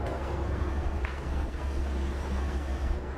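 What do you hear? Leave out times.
Steady low rumble of city street noise, with a few scattered clicks and knocks.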